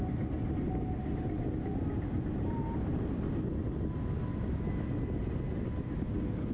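Loud steady wind rushing over the microphone of a paraglider pilot in flight, with faint tones from the flight variometer that step up and down in pitch.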